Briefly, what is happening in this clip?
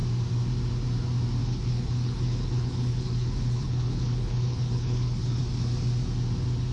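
Piper Seneca V's twin turbocharged piston engines and propellers running steadily on approach, heard as a constant drone inside the cockpit.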